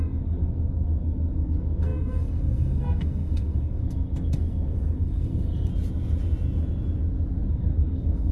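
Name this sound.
road traffic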